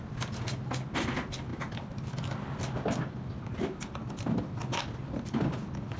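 Metal clicks and clinks of a ratchet socket wrench working bolts on a Suzuki K6A engine's cylinder head: irregular short clusters of clicks, with a few sharper knocks of tool on metal.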